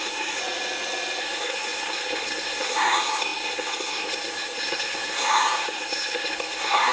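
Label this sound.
whistle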